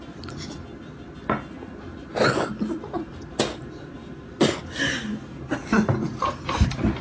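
A young man coughing and gagging in about six short, sharp fits, mixed with a little laughter, over a mouthful of capelin caviar. A sharp click comes about one and a half seconds in.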